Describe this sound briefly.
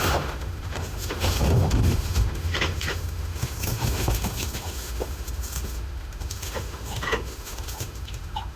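Chinchilla kits rustling and picking at dry hay: faint, scattered crackles and clicks.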